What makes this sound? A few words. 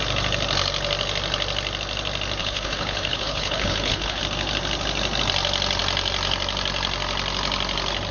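diesel engine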